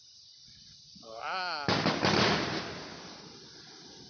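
Two firework bursts about two seconds in, close together, each a sharp bang followed by a rumble that dies away over about a second.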